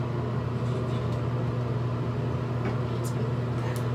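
Steady low mechanical hum, with a couple of faint short clicks near the end.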